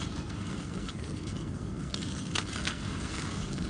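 Dry lumps of gritty soil crumbled in the hands, a steady gritty crackle with scattered small crunches and one sharper crunch about two and a half seconds in, as loose dirt trickles down.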